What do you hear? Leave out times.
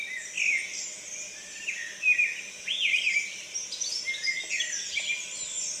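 Small songbirds chirping and singing in a nature recording, many short calls and trills overlapping.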